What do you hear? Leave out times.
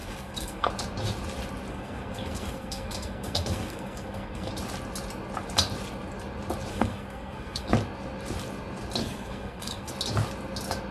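Gloved hand tossing and squeezing chwinamul greens in a sticky gochujang dressing in a stainless steel bowl.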